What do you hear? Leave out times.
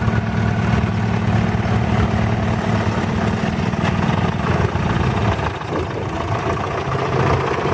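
Several vintage tractor engines idling and running at low speed.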